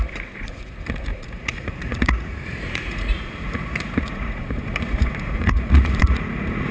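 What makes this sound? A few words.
longboard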